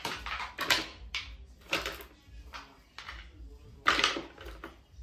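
Frozen breast-milk storage bags being handled and stacked into a plastic drawer: a run of crackling plastic rustles and light knocks, the loudest cluster about four seconds in.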